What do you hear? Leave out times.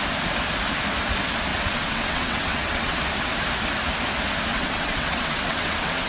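Small creek waterfall cascading over rock ledges: a steady rush of falling water.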